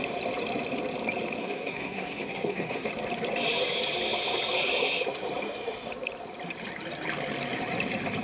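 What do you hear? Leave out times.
Underwater scuba breathing through a regulator.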